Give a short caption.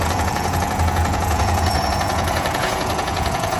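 Miniature single-cylinder diesel engine running with a fast, even knocking beat.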